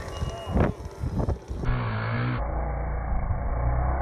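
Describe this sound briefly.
HPI Baja 5T's small two-stroke petrol engine revving as the RC truck drives across grass, its pitch rising and falling with the throttle.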